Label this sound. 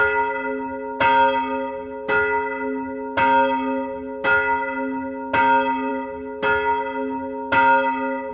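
church bell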